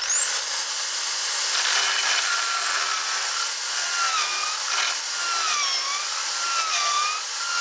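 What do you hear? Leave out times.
A cordless drill whines as it drives a long screw into a fence board, its pitch dipping a few times under load.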